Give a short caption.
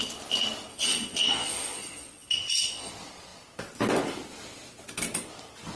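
Rubber mallet striking the hub of a small Clinton engine's flywheel while a screwdriver pries behind it, trying to break the flywheel off its shaft.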